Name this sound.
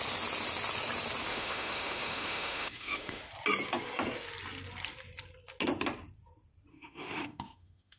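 simmering curry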